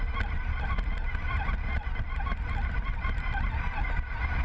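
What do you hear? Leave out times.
Electric motor and drivetrain of an RC crawler truck whining steadily as it drives through snow, under a heavy low rumble of vibration on its onboard camera, with scattered small clicks and crackles.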